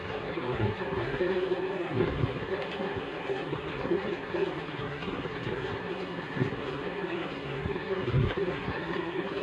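Buffalo being milked by hand: streams of milk squirting into a steel pot, over a steady droning hum.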